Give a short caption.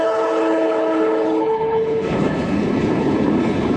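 Multi-chime air horn of Union Pacific EMD E9A passenger locomotive 949 sounding four blasts.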